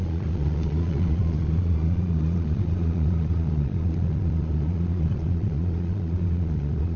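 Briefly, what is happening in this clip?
Boeing 777-200ER's Rolls-Royce Trent engines spooling up to takeoff thrust, heard from the cabin.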